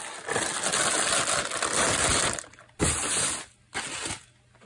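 Hands rummaging through loose foam packing peanuts and a plastic bag: a dense rustling and crunching for about two and a half seconds, then a short rustle about three seconds in and a few fainter ones before it dies away.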